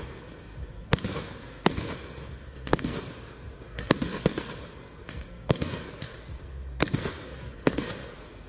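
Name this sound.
fireworks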